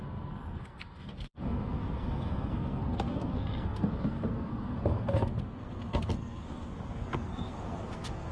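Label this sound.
traffic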